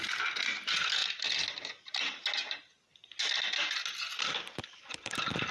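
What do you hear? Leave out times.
Rapid, irregular clicking and clattering as hands handle a fire alarm pull station and the phone recording it.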